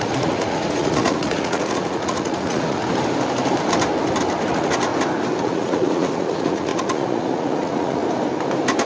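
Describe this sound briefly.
Long train of empty ride-on-scale coal hopper cars rolling steadily over the track, a continuous rumble broken by irregular clickety-clack clicks as the wheels pass the rail joints.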